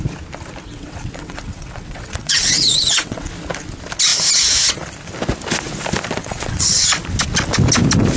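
Horse trotting on a dirt round-pen floor, its hoofbeats sounding as dull knocks. Short loud bursts of high hiss and squeaking come over them, the first about two and a half seconds in and a few more later.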